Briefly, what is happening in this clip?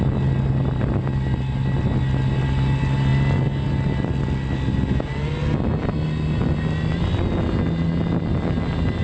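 Foam Wot 4 radio-controlled plane's electric motor and propeller, heard from on board: it spins up suddenly and runs at high throttle through takeoff and flight, with a steady whine.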